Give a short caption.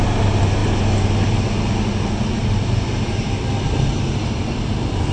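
Great Western Railway HST (Class 43 diesel power cars with Mark 3 coaches) passing through a station at speed.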